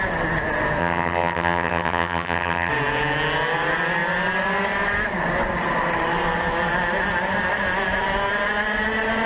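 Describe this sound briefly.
Two-stroke racing kart engine heard from on board.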